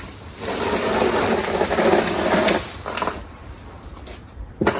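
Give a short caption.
Scraping and rustling of a long-handled garden tool working over a dirt path, in irregular strokes with a few sharp clicks.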